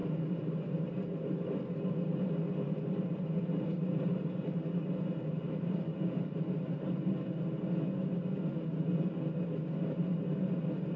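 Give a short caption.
Audi RS6's twin-turbo V8 under full throttle, heard from inside the cabin, pulling hard from about 90 to nearly 290 km/h. The engine note climbs and drops back at each upshift of the eight-speed automatic, the shifts spacing out as speed rises.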